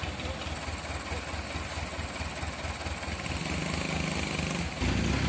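Loaded palm-fruit truck's diesel engine running steadily with a fast low flutter as the truck works in deep mud, getting louder about five seconds in.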